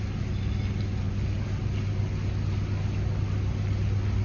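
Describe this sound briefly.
Steady low machine hum with a constant drone that does not change.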